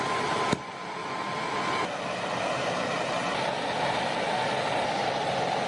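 Steady hissing rush of two gas torch flames burning against a steel knife blade, with small jumps in level at edits about a half and one and a half seconds in.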